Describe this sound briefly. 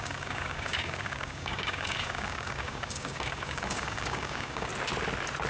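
Horse loping on the soft dirt footing of an indoor arena: faint muffled hoofbeats with scattered sharp clicks at uneven intervals.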